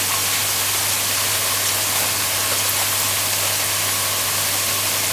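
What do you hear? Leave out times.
Ripe plantain slices sizzling steadily in shallow hot oil in a metal pot.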